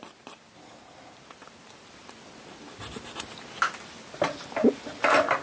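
Hand file faintly rasping on a small plastic model wheel, roughing it up for gluing; from about halfway on, a scatter of light clicks and knocks.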